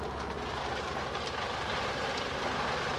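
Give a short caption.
Truck-mounted Bruks 1006 ST wood chipper running on its separate 720 hp engine and chipping forest slash: a loud, steady, dense mechanical din over a low engine drone that swells and eases a little.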